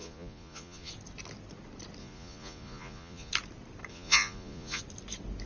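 A person chewing a mouthful of güllaç, the milk-soaked rice-wafer dessert with hazelnuts, with soft crunching and scattered short clicks, the sharpest nearly four and a half seconds in.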